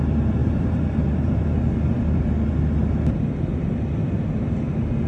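Steady in-flight drone inside a passenger airliner's cabin: jet engine and airflow noise, mostly a low rumble.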